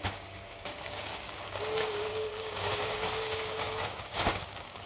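Packaging being handled and opened, rustling and crinkling, with a sharp snap about four and a half seconds in.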